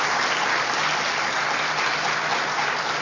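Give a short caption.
Audience applauding.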